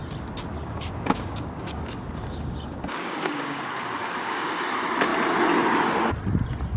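Stroller wheels rolling over a concrete sidewalk, with sharp clicks as they cross the pavement joints, and wind rumbling on the microphone. About three seconds in, a rushing traffic noise from the road alongside swells for about three seconds and then stops suddenly.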